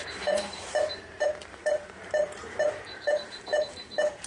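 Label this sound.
patient monitor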